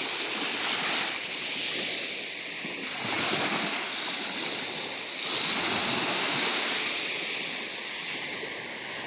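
Small sea waves breaking and washing up a sand-and-pebble beach, surging every two to three seconds, the biggest surge about five seconds in.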